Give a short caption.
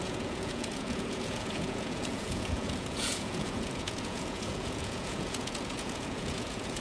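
Steady road noise inside a moving car on a wet road.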